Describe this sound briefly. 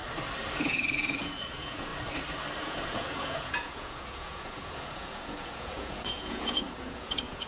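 Belt-driven metal lathe running while steel pins are turned, a steady mechanical running noise with sharp metallic clinks and three short squeals of metal on metal.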